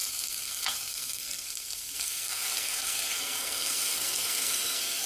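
Asparagus, onion and tomato paste sizzling in a hot stainless steel sauté pan, with one sharp tap of the spatula against the pan about a second in. About two seconds in the sizzle swells and grows hissier as water is poured into the hot pan.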